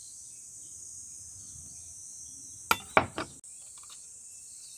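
A steady high chorus of insects, broken about three seconds in by three sharp knocks: a kitchen knife cutting through small fruit onto a wooden chopping board.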